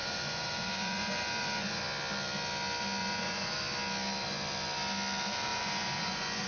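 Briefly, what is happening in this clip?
Corded electric dog-grooming clippers running with a steady buzz as they shear a schnauzer's coat.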